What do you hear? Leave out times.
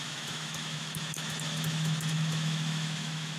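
Scattered, irregular clicks of a computer keyboard and mouse over a steady hiss of machine and room noise.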